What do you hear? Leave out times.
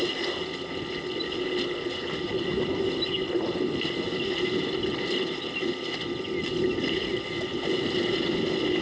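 Water splashing and sloshing as a herd of African elephants wades and rolls in a waterhole, swelling and easing in loudness as they move.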